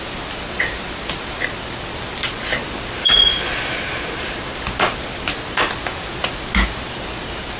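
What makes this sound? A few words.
hands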